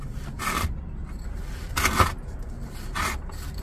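Gritty, pebbly potting mix scraping and shifting in a ceramic pot as hands press and settle a freshly planted succulent: three short rasping scrapes.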